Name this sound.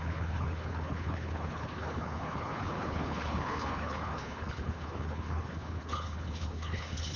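spray paint can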